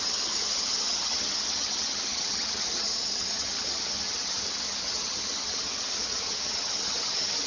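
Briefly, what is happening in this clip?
Gravity-feed spray gun hissing steadily as it sprays polyester primer, run at high air pressure to atomize through a large 1.7 mm tip.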